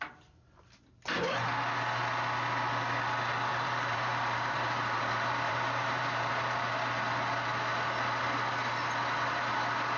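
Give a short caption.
A few separate knocks and clicks.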